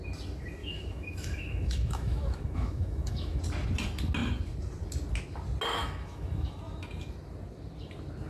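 Eating sounds up close: chewing and lip smacks, with a few sharp clicks, the loudest about four and six seconds in.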